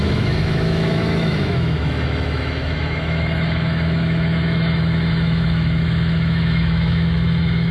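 2002 Ford F-350 Super Duty's 7.3-litre Powerstroke turbo-diesel running at highway cruise, heard from inside the cab along with road noise. The engine drone drops in pitch about one to two seconds in, then holds steady.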